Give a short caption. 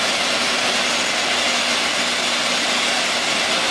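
Ground fountain firework (Broad BDFT047 'Rich Tree' yellow fountain with titanium rain) burning, with a steady loud hiss of spraying sparks.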